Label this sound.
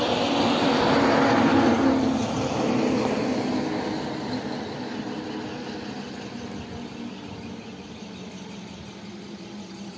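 vehicle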